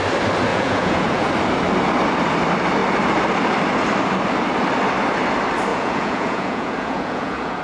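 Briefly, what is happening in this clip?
Train running on the rails.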